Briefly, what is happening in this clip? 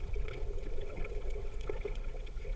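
Muffled water noise picked up by a camera held underwater, sloshing and gurgling steadily.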